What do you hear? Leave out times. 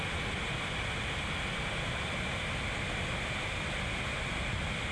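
Steady roar of big-volume whitewater rapids, loud and unbroken.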